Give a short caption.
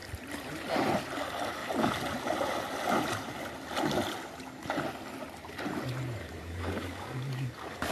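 A person swimming in a stream pool, arms and legs slapping the water in a run of irregular splashes over the running water.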